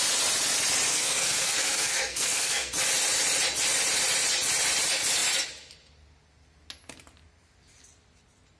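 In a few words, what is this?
impact wrench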